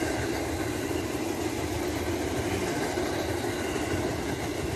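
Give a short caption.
A CC206 diesel-electric locomotive running past, its engine drone mixed with wheels clacking over the rail joints.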